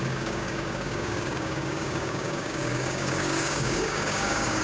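Eicher tipper truck's diesel engine running steadily as its hydraulic hoist tips the bed loaded with M-sand, the engine note growing a little louder about two and a half seconds in.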